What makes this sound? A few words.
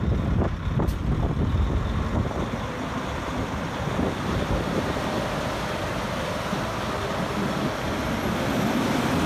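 truck engine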